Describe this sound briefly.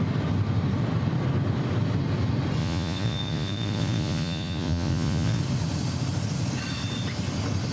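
Double-stack intermodal train's loaded container well cars rolling past, a steady heavy rumble of steel wheels on rail. Thin, high-pitched wheel squeals come and go several times over it.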